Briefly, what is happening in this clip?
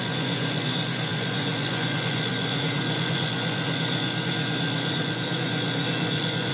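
CNC wood lathe's circular saw blade cutting a spinning wooden baseball bat blank, with the motors running in a loud, steady mechanical whine and hiss.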